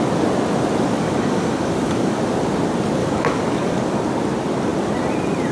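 Steady rain falling in a forest, an even hiss of water. One sharp click about halfway through, and a faint chirp near the end.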